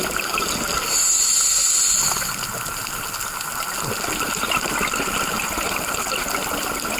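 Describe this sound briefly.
Scuba diver breathing through a regulator, heard underwater.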